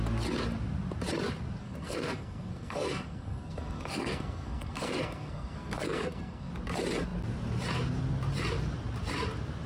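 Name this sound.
wok stirring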